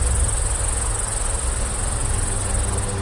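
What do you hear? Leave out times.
Steady, high-pitched chorus of insects chirring, with a low rumble underneath.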